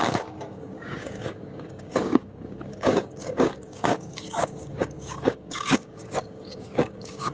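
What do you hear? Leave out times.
Packed freezer frost being bitten and chewed: many sharp, irregular crunches, mixed with some scraping of the frost.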